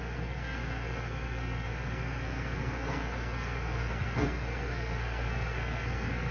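Heavy machinery engine running steadily with a low rumble, with a couple of short knocks about two and a half and four seconds in.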